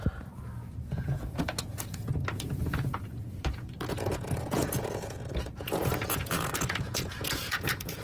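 Thin plastic water bottle crinkling and crackling as it is gripped and tipped up to drink from, with scattered sharp clicks that grow busier in the second half.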